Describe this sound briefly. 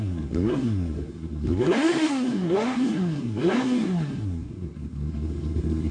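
Honda CB1000R's inline-four engine breathing through an Akrapovic Slip-On Line titanium muffler, stationary.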